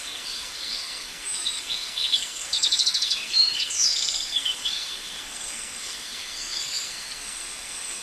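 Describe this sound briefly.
Birds chirping: many short, high calls and quick trills, in bursts with short lulls between them.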